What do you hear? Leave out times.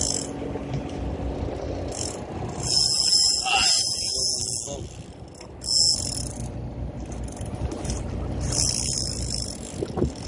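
Heavy conventional fishing reel being cranked in bursts against a hooked shark, its gears clicking, over the steady low running of the boat's engine and bursts of wind hiss.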